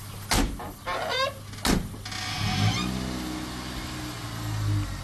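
Two car doors of a pickup truck slammed shut about a second apart, then the engine starts and runs, rising in revs briefly near the end.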